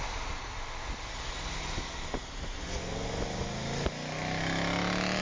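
A 2017 Dodge Charger R/T's 5.7-litre Hemi V8 on its stock factory exhaust, loud and accelerating hard. Its note climbs from about two and a half seconds in, with a sharp crack about three and a half seconds in, then climbs and holds.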